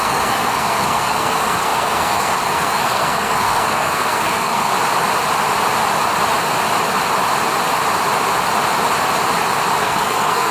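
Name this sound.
river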